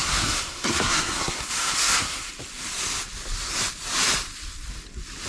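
Rustling and handling noise as a kayak's hatch lid is opened and hands work at the battery inside.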